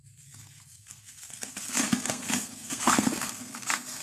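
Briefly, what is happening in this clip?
Dry, gritty dirt crumbled, sifted and rubbed by hand in a bowl: irregular crunching and grainy hissing rustles, with a few short breaks.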